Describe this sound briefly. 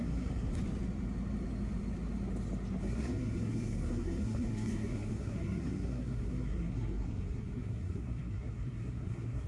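Ford 7.3 L IDI turbo-diesel V8 with a straight-pipe exhaust, heard from inside the cab, pulling through the gears of its five-speed manual. A high turbo whistle climbs as the engine pulls and falls away at the shifts, several times over.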